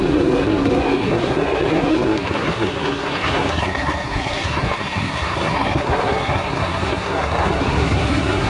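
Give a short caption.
Vehicle engine running on the move.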